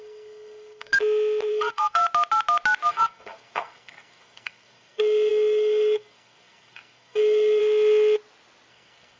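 Telephone line tones: a steady dial tone, then a number keyed in as about a dozen quick touch-tone (DTMF) beeps, then two one-second ringing tones as the call goes through.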